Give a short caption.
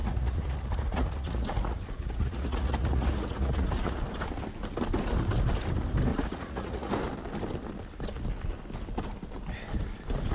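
Wind buffeting the microphone of a mountain bike's onboard camera as a heavy, continuous low rumble, with irregular knocks and rattles from the bike jolting over a rough dirt trail.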